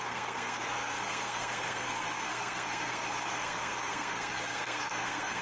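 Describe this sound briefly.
Butane soldering iron hissing steadily while a wire is soldered onto a brushed motor's terminal tab.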